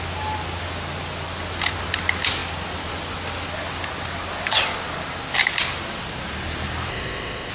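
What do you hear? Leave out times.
Scattered shots from airsoft guns, sharp single pops.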